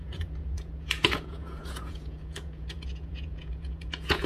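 Paper instruction booklet handled and opened by hand: light crackles and flicks of paper, louder twice, about half a second in and near the end.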